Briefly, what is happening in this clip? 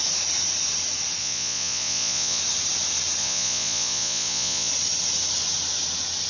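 Altendorf F45 sliding table saw running without cutting: a steady high-pitched whine and hiss from the spinning blade over a low electric motor hum. The loudness falls off and comes back.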